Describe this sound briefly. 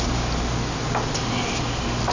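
Small plastic pipe valves and fittings ticking and clicking as they are handled and screwed together.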